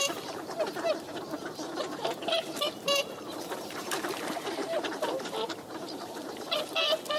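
A flock of whooper swans and ducks calling together: a dense, continuous chatter of many overlapping quacks and calls, with a few louder, sharper calls standing out.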